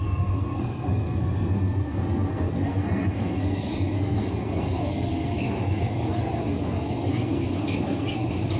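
Inside a Siemens-Adtranz A1 metro car under way: the GTO-VVVF traction equipment whines in several tones that rise slowly for the first three seconds or so, then fade. Underneath runs a steady low rumble of the wheels on the rails.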